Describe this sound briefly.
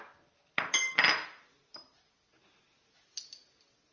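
Metal spoon clinking against ceramic bowls: several short, ringing clinks.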